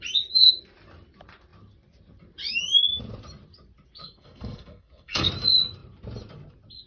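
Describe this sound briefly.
Canaries calling.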